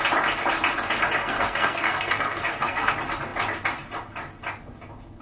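Audience applauding, a dense patter of claps that dies away over the last couple of seconds.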